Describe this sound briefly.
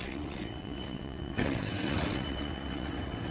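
Train at a station: a steady low hum.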